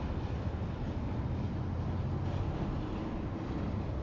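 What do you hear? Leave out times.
Steady low rushing noise picked up by a GoPro on a moving mountain bike: wind and road noise.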